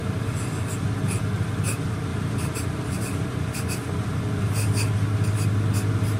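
A pencil scratching on paper in short, irregular strokes as letters are written out by hand, starting about half a second in, over a steady low hum.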